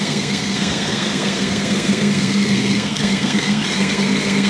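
Remote-control toy stunt car's small electric motors running with a steady hum as it drives about.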